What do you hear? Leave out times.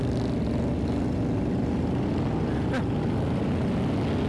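Motorcycle engine running while riding, its note rising and falling a few times as the bike speeds up and eases off, over steady road and wind noise.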